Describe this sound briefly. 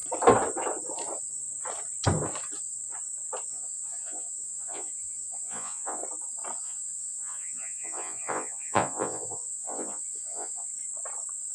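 Steady high-pitched drone of insects, with scattered knocks and rustles from workers handling oil palm fruit bunches and loose fruit beside a loaded truck.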